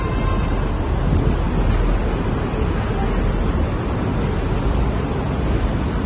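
Steady rushing wind noise buffeting a phone microphone, with the low rumble of a moving vehicle.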